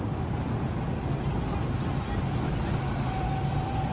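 Go-kart engines running steadily on the track: a continuous low drone with a higher whine over it that grows louder near the end.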